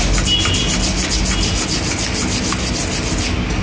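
Fast back-and-forth scrubbing of a small hand cleaning tool over the inside of a laptop, around the fan and heatsink, working dust loose. The scratchy strokes come several times a second and stop near the end.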